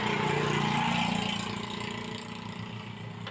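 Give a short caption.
Motor vehicle engines running, their sound swelling and fading several times.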